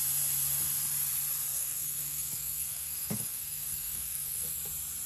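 Air hissing steadily out of a vintage car's tyre valve as the tyre is let down, slowly growing quieter as the pressure drops.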